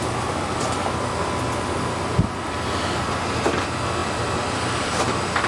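Steady drone of running machinery, an electrical hum with a thin steady whine over it, with one low thump about two seconds in.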